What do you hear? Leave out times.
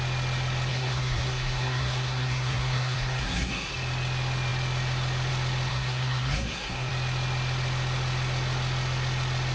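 12-valve Cummins 5.9-litre inline-six diesel running steadily at idle on its first start after a new fuel system was fitted.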